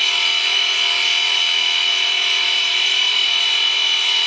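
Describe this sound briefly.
Vertical-column stone profiling machine grinding a stone sphere: a steady, high-pitched whine over continuous grinding noise.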